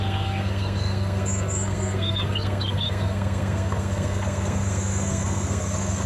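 Crawler bulldozer's diesel engine running steadily under load as it pushes soil, a constant low drone. Birds chirp and trill over it.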